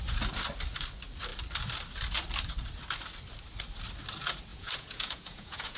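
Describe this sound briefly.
Thin split bamboo strips clicking, rustling and scraping against each other as a basket is woven by hand, with a few sharper snaps.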